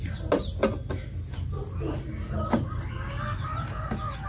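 Hens clucking faintly, with a few sharp clicks from a screwdriver working a side screw on the air conditioner's casing; the loudest click comes about half a second in.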